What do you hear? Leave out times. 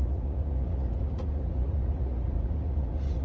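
Volvo truck's diesel engine and road noise heard from inside the cab at motorway speed: a steady low rumble.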